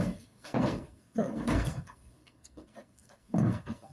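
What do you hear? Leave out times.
Hand handling noise as compact discs are loaded into an opened CD changer's disc tray.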